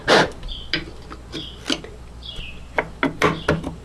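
Hand inletting of a flintlock lock into a wooden gunstock: a string of sharp taps and clicks of steel chisel and lock plate on the wood, with a louder quick cluster of knocks a little after three seconds in.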